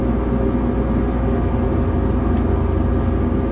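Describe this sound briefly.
A steady machine hum made of several level tones over a low drone, unchanging throughout.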